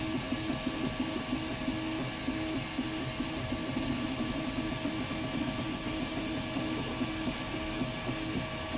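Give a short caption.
Ultimaker 3D printer printing: its stepper motors whine in several steady tones under a fast, even pulsing as the print head moves.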